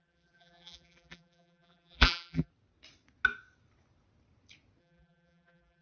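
A few scattered sharp clicks and knocks from food and containers being handled on a table, the loudest two close together about two seconds in and another about a second later.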